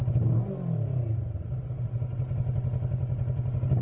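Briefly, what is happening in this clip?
Kawasaki Versys 650's parallel-twin engine idling with short throttle blips.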